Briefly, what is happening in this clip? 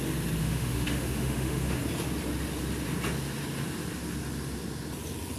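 Heavy diesel trucks driving past one after another on a wet road, engines running low with tyre noise from the wet surface, and motorbikes passing among them.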